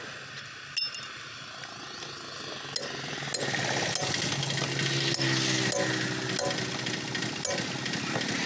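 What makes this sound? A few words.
hammer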